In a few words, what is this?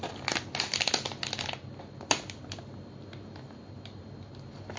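plastic bag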